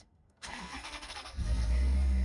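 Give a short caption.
Maserati GranTurismo V8 starting.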